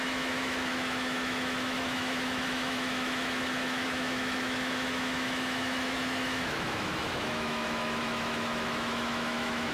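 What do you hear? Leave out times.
Open-cockpit race car's engine heard from onboard, running hard at high revs with a steady high note that dips and picks up again a few times.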